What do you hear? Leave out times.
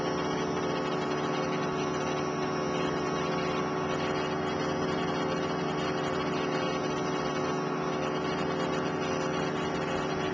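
A machine running with a steady, unchanging drone made of several held tones over a noisy hum.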